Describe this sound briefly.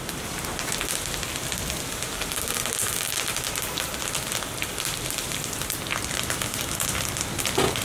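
Cooking on the heat, crackling and popping.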